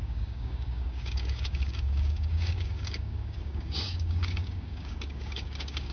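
Paper food wrapper crinkling and rustling in quick irregular crackles as it is handled, over a steady low rumble from the car.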